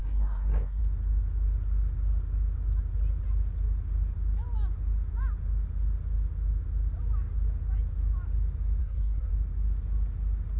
urk: staverse kade - the city, the country & me: opposite industrial harbour
tank ship manoeuvring in the harbour
the city, the country & me: june 11, 2013